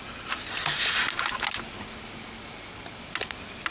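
Camera handling noise: scattered light clicks and knocks as the camera is picked up and moved, a cluster of them over the first two seconds and two more past three seconds.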